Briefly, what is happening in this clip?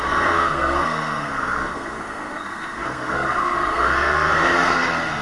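The engine of a 125 cc Yamaha trail motorcycle, heard on board, pulling away and revving up and down as it climbs a grassy slope.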